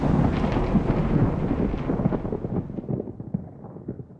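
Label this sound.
thunder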